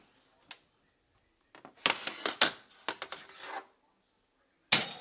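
Oven door pulled open with a run of metal clanks and rattles, then a ceramic baking dish set down on the wire oven rack with a sharp clatter near the end.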